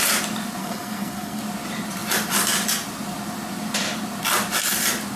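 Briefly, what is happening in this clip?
Knife slitting Padrón peppers on a marble chopping board.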